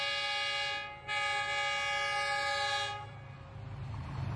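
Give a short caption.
Diesel locomotive of a Pakistan Railways express passenger train sounding its horn in two blasts.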